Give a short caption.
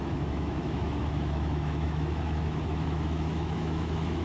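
Heavy diesel trucks running uphill and passing close by, with a deep, steady engine drone.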